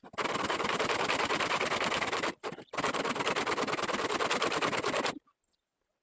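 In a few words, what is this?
wood lathe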